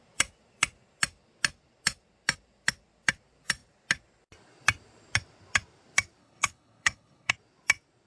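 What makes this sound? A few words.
tool strikes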